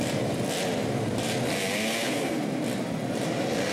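Several modified 125 cc four-stroke underbone (bebek) motorcycles revving their engines together at a motocross start line, overlapping pitches rising and falling.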